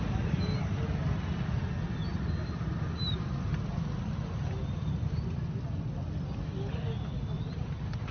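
Street traffic: a steady low rumble of motorcycle, scooter and car engines moving slowly past, with indistinct voices mixed in.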